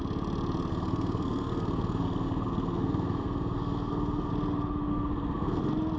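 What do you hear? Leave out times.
Go-kart engine running at speed, heard from the driver's seat.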